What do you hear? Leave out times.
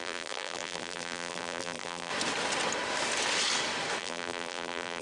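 Freight train of CSX open-top hopper cars rolling past at a grade crossing: steady wheel-on-rail noise with scattered clicks and clanks.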